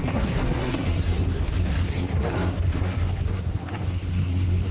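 Wind buffeting the microphone on the open deck of a moving ship, over the steady low drone of the ship's engines.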